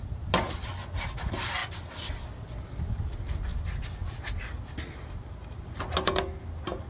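Repeated wiping and rubbing strokes on a thin aluminium pizza pan as cooking oil is spread over it to cut friction between the pans, then a short metallic clatter with a brief ring about five and a half seconds in as one pan is set on top of the other.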